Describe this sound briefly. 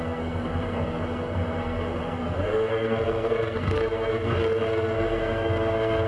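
Small motorboat's engine running steadily at speed.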